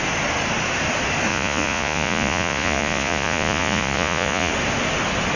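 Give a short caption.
Rushing water of a mountain stream cascading over boulders, a steady rush.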